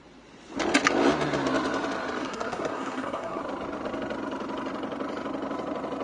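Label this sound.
motorcycle engine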